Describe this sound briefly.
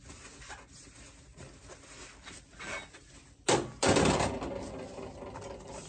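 Stainless steel mixing bowl being wiped down and set onto a stand mixer, giving about five sharp metallic knocks and clunks with a short ring after each.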